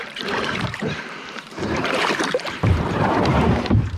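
Shallow river water sloshing and splashing around a plastic kayak hull as the paddler steps out of the boat into the shallows, with a few light knocks against the hull; it grows louder from about two seconds in.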